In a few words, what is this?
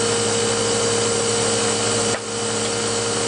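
compressor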